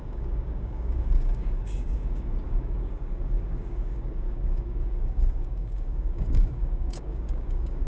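Car cabin noise while driving on a freeway: a steady low rumble of engine and road, with a few faint clicks or rattles.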